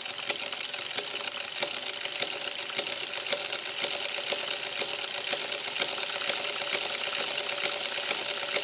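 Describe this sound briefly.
Juki DDL-900B industrial single-needle lockstitch sewing machine running steadily with a ruffler foot pleating the fabric: a rapid, even clatter of stitches.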